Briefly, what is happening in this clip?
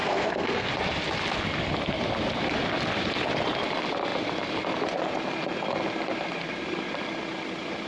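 Vehicle tyres crunching and crackling over a gravel dirt track, with the rumble of the car and caravan rolling along.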